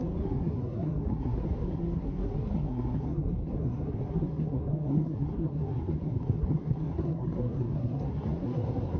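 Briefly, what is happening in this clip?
A car driving: a steady low rumble of tyres and engine that stays even throughout, with no distinct events.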